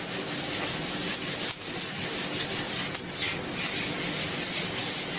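Brazil coffee beans swishing and rattling inside a lidded mesh pan roaster that is shaken back and forth over a gas burner in a quick, steady rhythm. The beans are roasted dark, past French roast and near the end of second crack.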